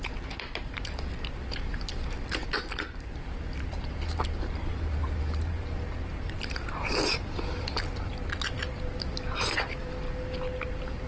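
Close-up eating sounds of soft braised beef bone marrow: chewing and mouth sounds, with small clicks of a metal spoon and pick against the bone early on, and two longer, louder mouth sounds about six and a half and nine and a half seconds in.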